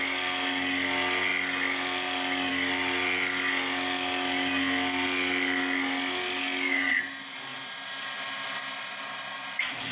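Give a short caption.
CNC milling machine spindle whining steadily while an end mill cuts a circular pocket in a metal plate, the cutting noise wavering in a regular cycle as the tool goes round.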